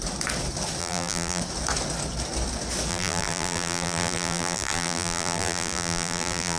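Thin laser-cut plywood being handled and small parts pressed out of the sheet: a handful of sharp little wooden clicks and snaps, scattered and irregular.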